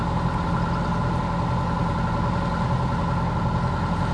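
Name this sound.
boat engine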